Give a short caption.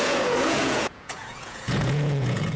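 Car engine revving and accelerating, in edited snippets.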